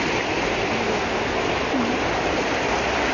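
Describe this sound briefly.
River rapids: fast water rushing over rocks, a steady loud rush.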